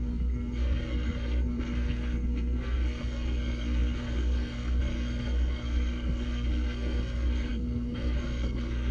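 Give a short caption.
Washing machine in its spin cycle, heard from inside the drum among the clothes: a steady motor hum with a low rumble, unbroken and at an even speed.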